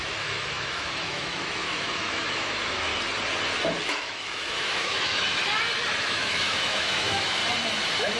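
Hand-held hair dryer running, a steady rushing hiss that grows louder about four and a half seconds in.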